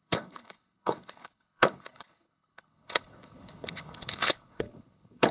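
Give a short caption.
Remington 870 Tactical pump-action 12-gauge shotgun firing about seven shots in quick succession, each a sharp blast, with the slide racked between shots.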